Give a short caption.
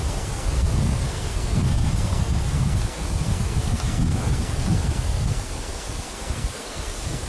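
A volley of about five or six gunshots from hunting guns during a moose drive, each shot rolling away in a long echo.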